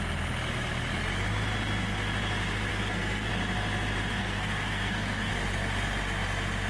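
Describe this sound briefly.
The 2001 Neuson 8002 RDV mini excavator's Yanmar 4TNE98 four-cylinder diesel engine running steadily while the boom and bucket are worked. The engine note shifts several times as the arm moves.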